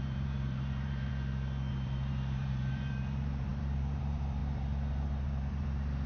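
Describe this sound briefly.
Kubota BX23S tractor-loader-backhoe's three-cylinder diesel engine running steadily while the backhoe digs a trench.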